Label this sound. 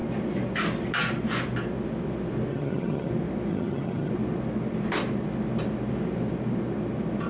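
waxing iron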